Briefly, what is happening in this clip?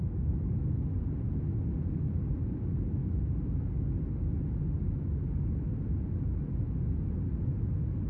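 Cabin noise of a Boeing 737-800 taxiing: a steady low rumble from its CFM56 engines at idle and the wheels rolling on the taxiway.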